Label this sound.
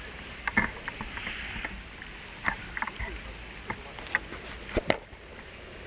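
outdoor ambience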